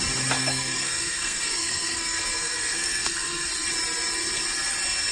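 HZZL-3 automatic interfacial tension tester's lift drive running steadily as it raises the sample cup at the start of a measurement, an even hiss with a faint steady tone in it.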